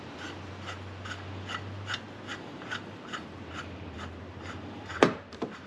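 Light, evenly spaced metal clicking, about two to three a second, as the clutch puller is worked out of the snowmobile's primary drive clutch by hand. One sharp knock about five seconds in.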